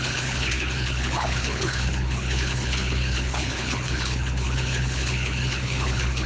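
Electric slot cars running on a plastic track, their small motors whirring and the cars rattling along the slots, over a steady low hum.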